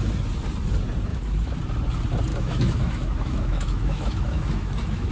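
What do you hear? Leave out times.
Off-road 4x4 engine running as the vehicle drives the track.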